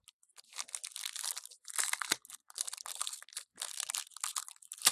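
Foil wrapper of a Panini Diamond Kings baseball-card pack being crinkled and torn open, an irregular run of crackly rustles.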